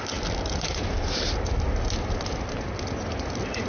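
Outdoor ambience: a steady low rumble with scattered light clicks and crackles, one a little louder about one and a half seconds in.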